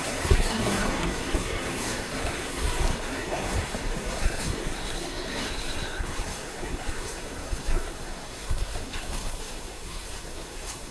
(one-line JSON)
{"title": "Quai de Bourne, Pont-en-Royans, Frankrijk - Breakfast on Clock", "date": "2013-07-05 08:19:00", "description": "Preparing breakfast on clock in Hotel de leau. Bonne Appetit. (Recorded with ZOOM 4HN)", "latitude": "45.06", "longitude": "5.34", "altitude": "201", "timezone": "Europe/Paris"}